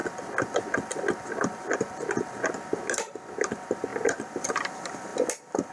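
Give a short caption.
Small screwdriver driving a tiny screw into a PA7 cashbox, giving a string of irregular clicks and creaks as the screw cuts its own new threads.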